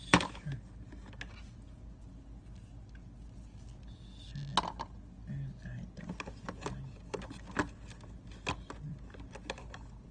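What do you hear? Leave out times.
Plastic toy pony figures clicking and knocking against a hard plastic playset as they are handled, in scattered bunches of sharp taps.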